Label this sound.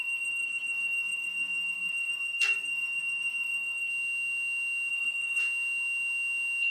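REM pod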